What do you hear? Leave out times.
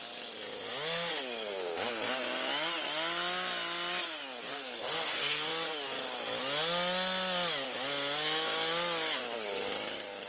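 Two-stroke gas chainsaw cutting into a log.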